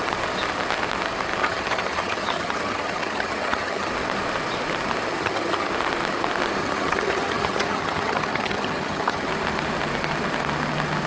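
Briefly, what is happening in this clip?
Rain pattering steadily with many small ticks.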